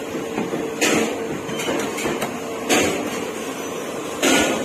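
Indoor room noise: a steady low hum with three short, noisy clatters, about one, three and four and a half seconds in.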